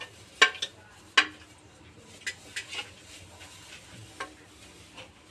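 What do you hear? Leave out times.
Steel ladle stirring thick mutton curry in an aluminium pressure cooker, with irregular scrapes and sharp knocks against the pot.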